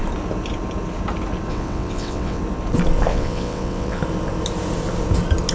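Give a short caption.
Scattered small clicks and soft taps.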